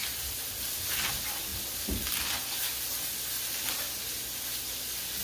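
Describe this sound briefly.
Steaks sizzling away in a pan, a steady hiss, with a chef's knife chopping lettuce on a plastic cutting board: scattered sharp knocks of the blade on the board, the loudest of them louder than the sizzle.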